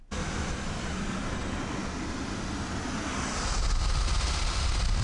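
Land Rover engine idling, heard from inside the cabin: a steady low hum under a hiss of air that swells a little about three and a half seconds in.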